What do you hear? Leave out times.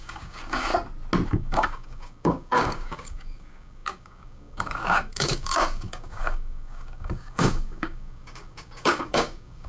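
A trading-card box being opened by hand.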